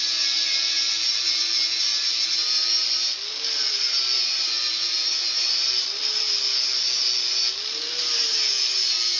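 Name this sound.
angle grinder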